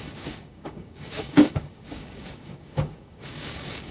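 Colored pencil shading on notebook paper: a soft scratchy hiss in short runs of strokes, with a couple of light knocks, the louder one about one and a half seconds in.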